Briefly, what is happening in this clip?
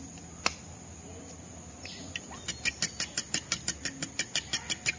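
A spoon beating eggs in a clay bowl.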